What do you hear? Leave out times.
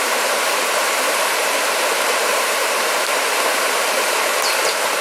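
River water rushing and splashing over rocks in a shallow cascade, a steady, unbroken sound.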